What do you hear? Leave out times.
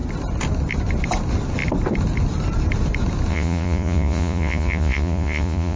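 Airbus A380 on its landing roll, heard from inside the cabin.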